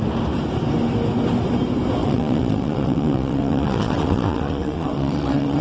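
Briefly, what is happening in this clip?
Steady engine and road noise inside a moving city bus.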